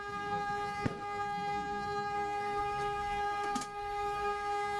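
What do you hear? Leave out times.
A ship's horn sounding one long steady blast.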